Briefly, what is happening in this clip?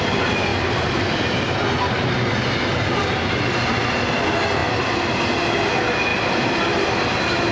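Fast intermodal freight train of double-stack container cars and trailer flatcars passing: a loud, steady rumble of steel wheels running on the rails.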